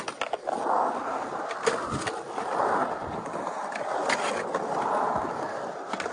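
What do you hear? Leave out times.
Skateboard wheels rolling on smooth skatepark concrete, the rolling noise swelling and fading as speed changes. Sharp clacks of the board's tail and landings come several times.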